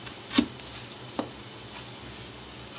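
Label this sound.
knife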